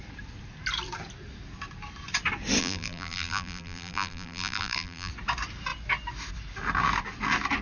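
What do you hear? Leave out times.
Handling of a wet plastic aquarium filter: scattered light plastic clicks and taps.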